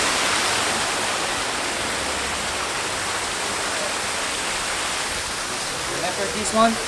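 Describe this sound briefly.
Water from the Fontana dell'Amenano, a marble fountain, spilling over the rim of its basin in a sheet and splashing steadily.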